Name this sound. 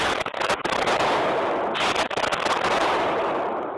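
pistol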